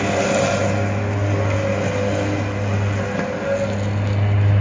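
Remote-controlled mower's engine running with a steady low hum as the machine cuts through tall weeds and grass.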